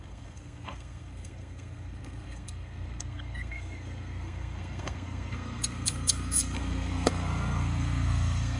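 A motor vehicle's engine running, a low rumble growing steadily louder as it draws near. A few sharp clicks come a little past halfway.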